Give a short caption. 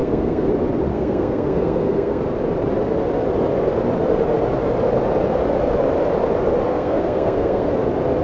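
Steady, even rushing noise, strongest low in the pitch range, with no distinct calls, knocks or changes.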